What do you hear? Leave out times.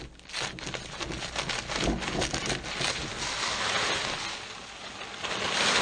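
Plastic feed bag crinkling and being cut open with a few sharp clicks and taps.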